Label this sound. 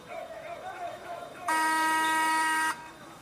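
game horn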